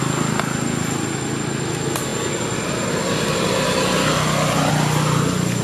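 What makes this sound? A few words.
engine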